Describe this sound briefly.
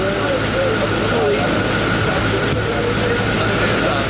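Street ambience: a low engine hum from idling vehicles with indistinct voices in the background and, for stretches, a steady high-pitched tone. The background shifts abruptly a few times.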